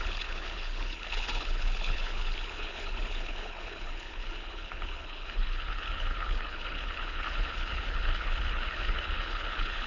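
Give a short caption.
Steady wind rush buffeting a helmet-mounted camera, mixed with the rolling roar of a speed trike's wheels on asphalt at downhill speed.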